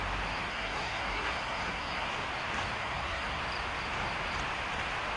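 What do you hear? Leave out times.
Tropical forest ambience.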